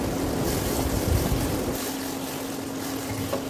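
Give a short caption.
Chopped tomatoes simmering and bubbling in a nonstick pan.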